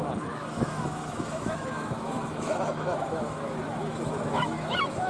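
Po-2 biplane's radial engine droning steadily as it passes low overhead. Over it are the voices of an open-air crowd talking and calling out, busiest near the end.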